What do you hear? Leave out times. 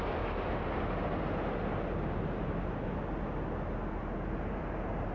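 Boeing 767-300ER airliner's twin jet engines running on a landing approach as it flies past. A whine glides down in pitch as it passes, and the sound is loudest mid-way.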